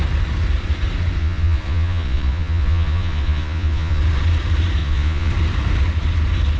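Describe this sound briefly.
Ducati Multistrada motorcycle being ridden at a steady pace: engine running, with wind rushing over the microphone as a steady rumble and no clear changes in revs.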